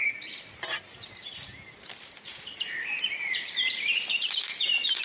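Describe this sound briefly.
Chef's knife cutting small red potatoes on an end-grain wooden cutting board.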